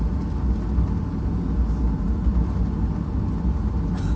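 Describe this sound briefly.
Steady low rumble in the cabin of a Boeing 757-232 taxiing after landing, its Pratt & Whitney PW2000-series engines at idle, with a few faint clicks.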